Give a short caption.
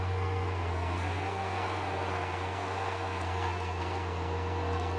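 Tracked feller buncher's diesel engine running steadily at working revs as the machine travels and works its boom.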